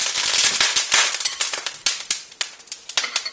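Water sizzling and spattering in a hot oiled nonstick pan: a loud hiss that breaks up into scattered crackles and pops, growing sparser and quieter toward the end.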